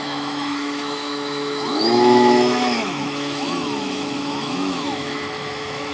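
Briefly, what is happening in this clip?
Brushless outrunner motors and propellers of a homemade RC hovercraft running.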